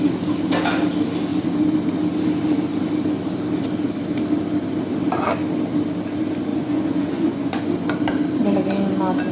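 Chopped onions sizzling as they sauté in a nonstick pot, with a wooden spoon stirring and knocking against the pot a few times, and several clinks near the end. A steady low hum runs underneath.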